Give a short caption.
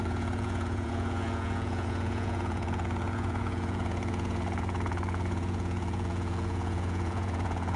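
Light two-bladed helicopter running steadily in a low hover while it pivots in place, a steady low drone of rotor and engine.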